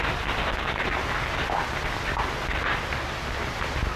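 Irregular clicks and pops over a steady low hiss: the surface crackle of an old film soundtrack.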